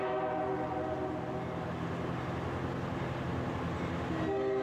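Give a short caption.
EMD GP9 diesel locomotive's air horn sounding the grade-crossing signal: long, long, short, long.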